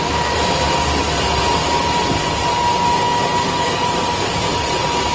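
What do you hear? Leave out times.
Sawmill band saw cutting lengthwise through a large teak log: a steady, loud rush of sawing noise with a steady high whine running through it.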